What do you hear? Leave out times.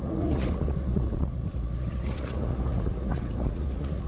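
Wind buffeting the microphone over choppy sea water slapping against a jet ski's hull, a steady rushing noise with a few light knocks.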